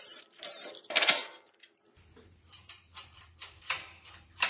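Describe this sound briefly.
Irregular small metallic clicks and taps as a throttle cable and its clamp are handled and fitted to a small engine's throttle linkage, with a faint steady hum behind at times.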